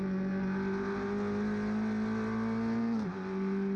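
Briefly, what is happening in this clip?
Formula 4 race car's Honda four-cylinder engine heard onboard at full throttle.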